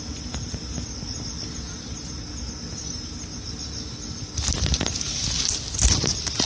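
Steady high chirring of insects. From about four and a half seconds in, a run of close rustles and sharp knocks, loudest near the end.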